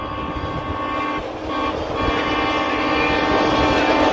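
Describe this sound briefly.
Railroad track maintenance vehicles running along the rails.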